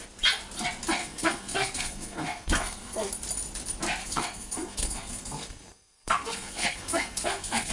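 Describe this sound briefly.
Pomeranian yipping and barking rapidly over and over.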